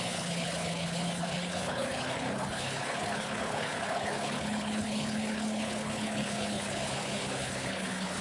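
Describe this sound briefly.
Mud truck's engine running under load as the truck churns slowly through deep mud, holding a steady note.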